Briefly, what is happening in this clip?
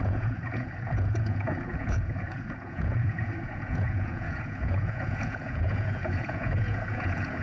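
Dragon boat paddles digging into the water in a steady stroke rhythm, with water rushing and splashing past the hull and wind on the microphone.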